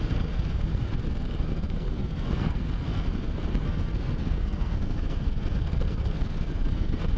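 Can-Am Spyder three-wheeled motorcycle cruising at road speed: steady wind rush on the microphone over a low rumble of engine and road.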